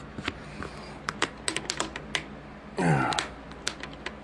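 Irregular sharp plastic clicks and taps as a Samsung phone's back cover is pressed and snapped down onto the phone, made hard to seat by its swollen battery. A brief voice sound comes about three seconds in.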